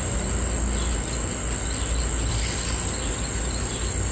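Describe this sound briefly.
A cricket trilling without a break, one steady high-pitched note, over a low background rumble.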